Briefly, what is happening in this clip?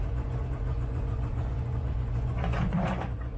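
Case 580C backhoe's engine running steadily under a digging load.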